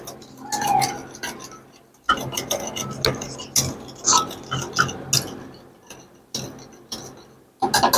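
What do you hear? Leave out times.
Curd being stirred with sugar and salt in a bowl: quick scraping and ticking of the utensil against the bowl, in three spells with short pauses.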